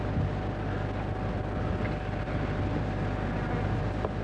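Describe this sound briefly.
Steady wind rumble on an open-air camcorder microphone, with tape hiss and a faint steady hum underneath.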